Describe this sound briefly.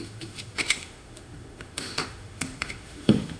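Small, irregular metallic clicks and scrapes of a flathead screwdriver working a thin steel double spiral lock ring around the wrist-pin groove of an aluminum piston, seating it a bit at a time.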